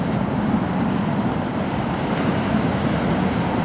Soundscapes > Urban
The Golden Gate Bridge fog horn blowing to notify ships coming in and out of the San Francisco Bay. The ships are blowing horns as well. The waves are crashing along the shore and in the distance cars can be occasionally heard as they cross the bridge.
horn, waves, ambience, fog, fog-horn, boat